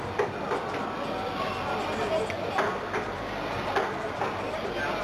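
Indistinct crowd chatter from shoppers in a busy market hall, with a few sharp clacks and knocks standing out: three close together near the start, then single ones about three and four seconds in.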